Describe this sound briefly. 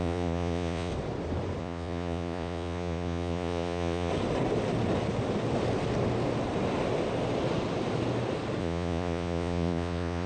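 Choppy sea water splashing and wind buffeting the microphone, under a low steady drone from outboard-powered boats running through the inlet.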